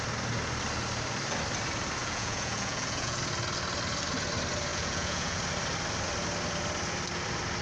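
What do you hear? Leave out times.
Diesel engine of a Case backhoe loader running steadily at work, over a steady hiss of rain.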